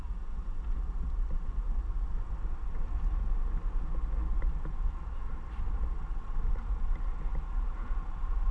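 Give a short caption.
Racing Bobby-Car coasting downhill on asphalt: steady rolling rumble of its wheels with wind rushing over the onboard microphone.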